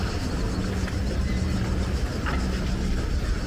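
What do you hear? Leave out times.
Outdoor ambience of a steady low engine hum, with faint voices of people walking past and a few light ticks.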